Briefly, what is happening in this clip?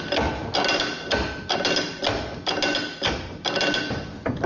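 Hand-pumped shop press forcing a socket through a Corvair strut rod to push out the old rubber bushing, with repeated creaking strokes.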